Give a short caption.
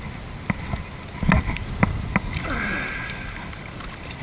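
Water splashing and sloshing at the lake's edge as a small fish is landed and handled by hand.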